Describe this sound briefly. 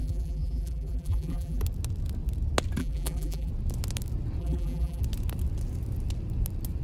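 Wood campfire crackling and popping at irregular moments.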